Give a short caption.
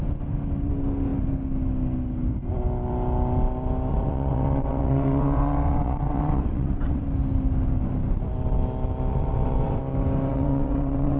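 Kawasaki Z900's inline-four engine under way on a ride, its note rising and falling again and again as the rider opens and closes the throttle through the bends. It runs over a constant rush of wind noise.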